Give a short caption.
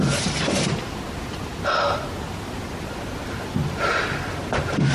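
Cardboard moving boxes being set down and shifted on a carpeted floor: dull thumps.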